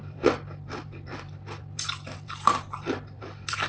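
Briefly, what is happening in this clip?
Close-up crunching and chewing of hard frozen buckwheat ice chunks.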